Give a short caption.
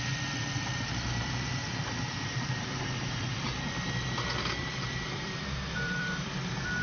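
Komatsu D31P crawler bulldozer's diesel engine running steadily as it works the soil, with a thin high whine over the low engine drone.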